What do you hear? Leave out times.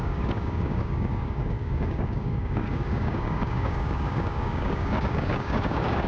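Boat running at speed under a Mercury DTS outboard motor, with heavy wind buffeting the microphone and the spray of the wake rushing.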